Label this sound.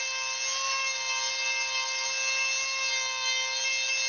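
rotary tool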